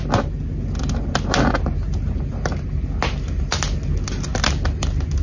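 Red bell pepper halves popping on the open flame of a gas stovetop burner as their skins blister: about a dozen sharp, irregular pops, the loudest a little past halfway, over a low steady hum.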